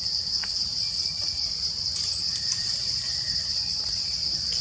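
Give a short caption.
Steady, loud, high-pitched drone of an insect chorus in the forest canopy, holding one even pitch without a break.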